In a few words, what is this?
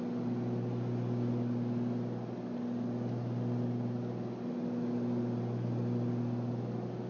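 airplane engine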